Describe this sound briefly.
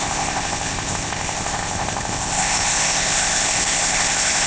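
Engine-driven portable bandsaw sawmill running steadily, with a loud high hiss over the engine.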